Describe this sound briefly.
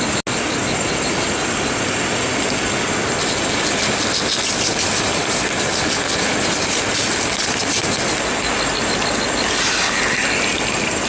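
Crickets chirring steadily, with crackling and hissing from a whole fish cooking in a wok.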